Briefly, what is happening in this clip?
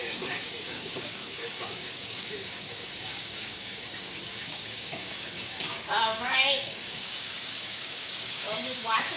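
Food frying in a pan on an electric coil burner, with a steady sizzle.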